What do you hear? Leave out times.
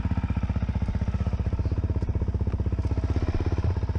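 Dirt bike engine running as the bike is ridden along a dirt trail.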